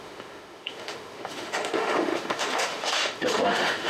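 Scissors slitting open a small cardboard box: a run of short scratchy cuts and rustles begins about a second in, the loudest about three seconds in.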